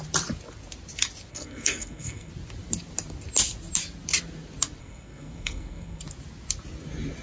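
Scattered small clicks and taps of a flat metal tool against a metal lens bayonet mount as it is handled, with a short rustle at the start and the loudest tap about three and a half seconds in.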